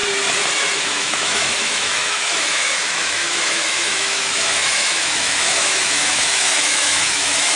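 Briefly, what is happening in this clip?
Small Lego electric motors and plastic gears whirring steadily as they drive the rack-and-pinion legs of a model jack-up rig.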